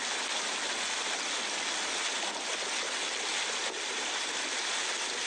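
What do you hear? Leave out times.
Steady hiss of rain on a moving car, heard from inside the cabin, with the rush of tyres on the wet road.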